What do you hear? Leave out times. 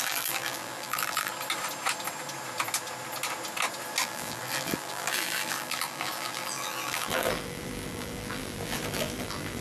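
Scattered sharp clicks and snaps of plastic casing and hand tools as an HP LP2475w LCD monitor's stand cover, bezel and back cover are pried and lifted off.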